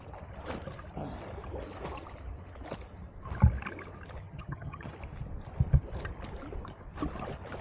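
Sea water splashing and sloshing as a swimmer kicks and strokes on his back right beside the camera. Two loud low thumps stand out, about three and a half and five and a half seconds in.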